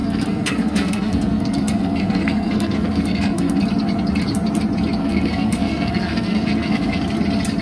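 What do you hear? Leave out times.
Loud, steady roar of a gas wok burner heating ghee and oil in a steel wok, with scattered light crackles from the hot fat.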